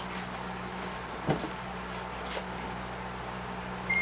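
Broomcorn stems and twine handled and pulled during hand-tying of a broom, with a soft knock about one and a half seconds in and a short, high squeak near the end, the loudest sound, over a steady low hum.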